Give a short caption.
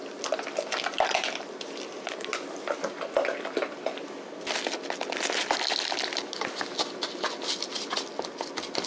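Kitchen utensils clinking and scraping against a glass bowl and a ceramic mug as batter and frosting are mixed and spread.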